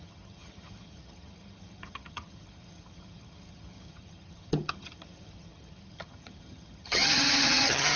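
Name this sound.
screw gun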